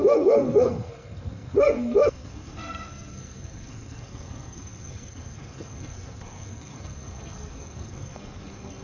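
An animal's loud call with a pitch that wavers up and down, heard twice in the first two and a half seconds. After that, a faint steady high chirring of insects.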